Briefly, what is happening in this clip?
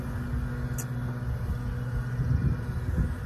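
Steady low hum of a package of honeybees buzzing, agitated as the package is opened, over a low wind rumble.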